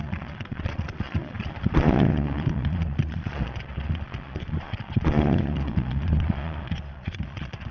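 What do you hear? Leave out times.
Re-enacted Civil War battle: a steady crackle of scattered rifle-musket fire.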